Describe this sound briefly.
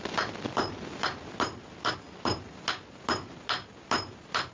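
Hand hammer striking a red-hot iron bar on an anvil, forging it for a wall hook.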